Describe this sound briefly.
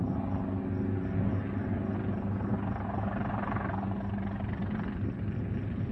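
Helicopter in flight, its rotor and engine running with a steady low hum.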